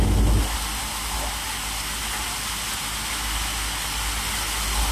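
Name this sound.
thresher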